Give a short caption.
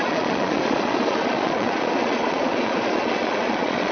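Freight train cars rolling past close by at speed: a steady rush of steel wheels on rail with clickety-clack over the rail joints and thin, faint wheel squeal.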